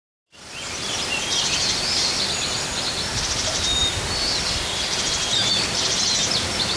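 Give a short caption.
Morning chorus of several birds singing at once.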